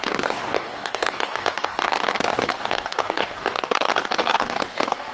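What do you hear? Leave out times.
Starmine fireworks barrage by Isogai Fireworks: a rapid, unbroken string of bangs and crackles as shells are fired and burst in quick succession.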